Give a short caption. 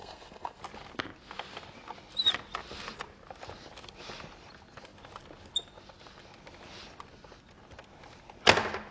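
Hand-cranked Ellison die-cutting machine turning, its rollers drawing a sandwich of cutting plates and an embossing folder through with a run of small clicks and knocks. One sharp knock.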